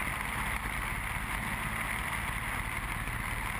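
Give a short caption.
Briggs & Stratton Animal single-cylinder four-stroke racing kart engine running under way at racing speed, heard from on board the kart. The sound stays steady throughout.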